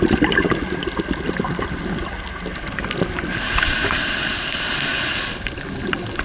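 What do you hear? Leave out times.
Scuba diver breathing through a regulator, heard underwater: a hiss on each inhale.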